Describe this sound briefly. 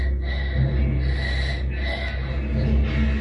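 A child breathing audibly through a stuffy nose, in soft repeated breaths.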